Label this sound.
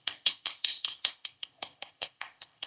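face slapping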